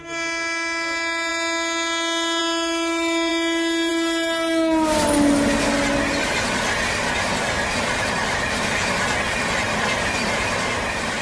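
An electric locomotive's horn sounds one long steady blast, its pitch dropping as the locomotive passes about four and a half seconds in. Then the passenger coaches rush past in a loud, even roar that fades near the end.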